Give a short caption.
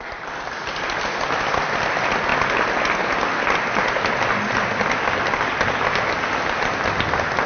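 Concert hall audience applauding.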